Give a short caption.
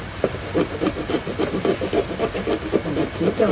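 Small pumpkin-carving saw cutting through the pumpkin's rind around the stem.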